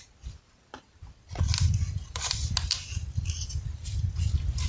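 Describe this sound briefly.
Light plastic clicks and taps from a squeeze bottle of red colorant and a plastic cup of paint.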